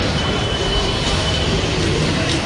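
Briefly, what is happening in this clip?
Busy market-street noise.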